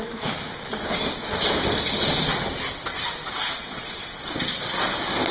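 Irregular scuffing, knocking and rustling of a person moving and handling gear on rock close to the microphone, loudest about halfway through, cutting off suddenly near the end.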